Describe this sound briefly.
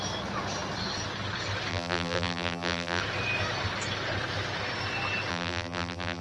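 Scania truck's diesel engine running slowly at low revs, a steady low rumble.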